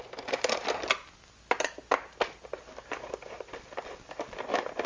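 Cover being taken off a Stihl MS291 chainsaw: a short scrape, then scattered sharp clicks and taps.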